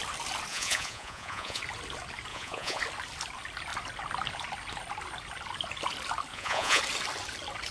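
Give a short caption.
Hands splashing in shallow stream water while groping along the streambed, with the stream trickling.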